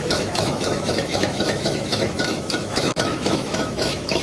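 Metal ladle striking and scraping a wok in a quick, even rhythm, about four to five strokes a second, as rice is stir-fried, over the steady rush of a high-flame gas wok burner.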